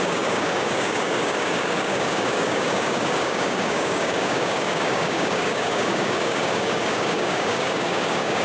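Fast mountain stream rushing over boulders and through small rapids: a steady, even noise of running water.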